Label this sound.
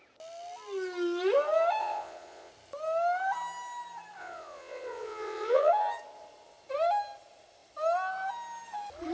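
animal calls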